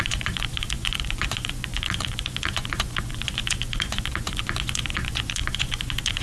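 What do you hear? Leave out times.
Mode SixtyFive 65% custom mechanical keyboard with a copper bottom case, in its isolated top-mount configuration, being typed on continuously.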